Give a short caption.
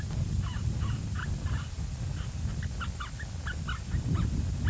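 Many short, high yips and chirps in quick runs, like an animal yipping or chattering, over a steady low rumble.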